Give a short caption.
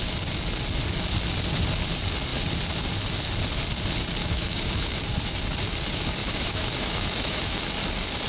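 Heavy rain pelting a car's windshield and roof, heard from inside the moving car: a steady hiss over the low rumble of the car driving.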